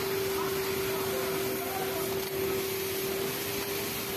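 Steady machine din of a garment-factory sewing floor: industrial sewing machines running, with a constant hum at one pitch. Faint voices sit underneath.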